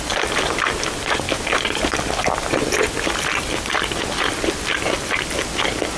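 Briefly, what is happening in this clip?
Close-miked chewing of a nikumaki onigiri, a rice ball wrapped in pork belly.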